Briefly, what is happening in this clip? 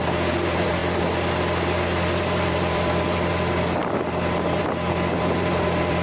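Passenger train running, heard from inside a carriage with open windows.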